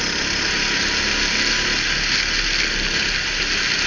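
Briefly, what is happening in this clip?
Go-kart engine under way, its pitch climbing steadily along each straight and dropping back for the corners.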